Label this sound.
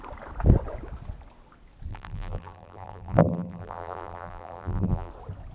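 canoe paddle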